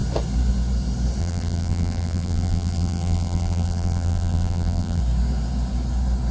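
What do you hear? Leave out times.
A steady low rumble.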